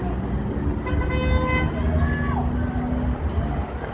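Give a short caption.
Street scene with a steady low engine rumble and distant voices calling out.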